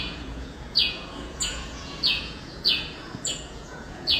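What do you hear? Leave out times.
A bird calling.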